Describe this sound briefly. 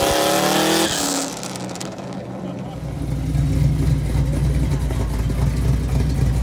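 Engines of show cars in a slow cruise procession rumbling past, low and steady.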